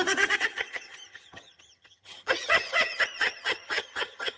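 High-pitched laughter in quick, repeated ha-ha pulses. It comes in two bouts, with a short break about two seconds in.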